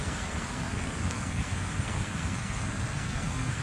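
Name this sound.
fish splash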